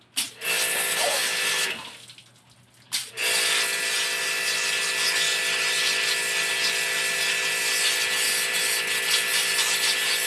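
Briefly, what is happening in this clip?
Pressure washer running steadily, its motor whine under the hiss of a high-pressure water jet spraying the cage floor.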